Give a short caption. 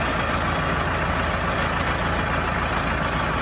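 Cummins diesel engine of a self-loading concrete mixer running steadily.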